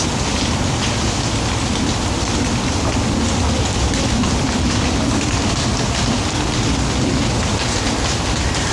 Vilnius, Lithuania, listening to drizzle
standing in the autumn colored wood near big town and listening to drizzle...